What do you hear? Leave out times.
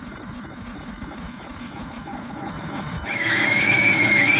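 Metal lathe cutting away a portal-axle stub axle flange.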